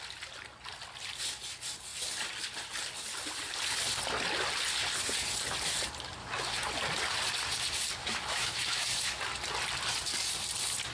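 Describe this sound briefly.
Hand scrubber rasping over a koi pond's liner under shallow water, scrubbing off green algae in repeated strokes, with water splashing and sloshing around the hands.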